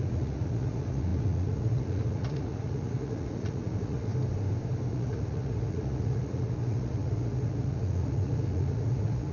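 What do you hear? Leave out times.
Steady low drone of an ATR 72's twin turboprop engines and propellers, heard inside the passenger cabin during the climb after take-off.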